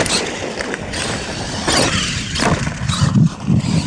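Radio-controlled monster truck running hard across loose dirt, its tyres scrabbling and spraying dirt, with a few sharp knocks about two seconds in.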